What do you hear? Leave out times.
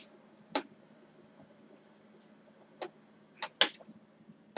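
Irregular sharp clicks and knocks, about a dozen, from a pot of figs being handled with a plastic-gloved hand, over a faint steady hum.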